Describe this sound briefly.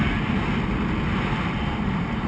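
Wind rushing over the microphone of a camera worn by a paraglider pilot in flight.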